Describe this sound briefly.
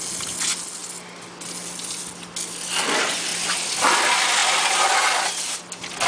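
Garden hose stream pouring into a shallow plastic kiddie pool, with a small dog splashing in the water: a running, gushing flow broken by many short sharp splashes, louder in a few longer stretches. A faint steady low hum runs underneath.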